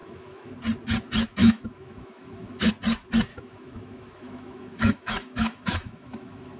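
Cordless drill run in short trigger blips while drilling into wood: three quick groups of three or four brief bursts, the first about half a second in, the last near six seconds.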